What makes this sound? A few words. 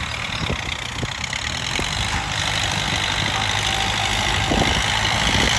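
tractor engine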